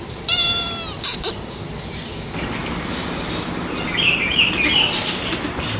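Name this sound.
cat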